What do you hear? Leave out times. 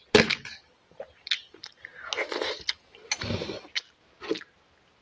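A person chewing mouthfuls of fried rice close to the microphone.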